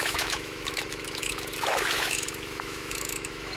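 Shallow water splashing and sloshing as hands work in it at the water's edge, in irregular bursts (one near the start, one about one and a half seconds in, another near the end), over a steady low hum.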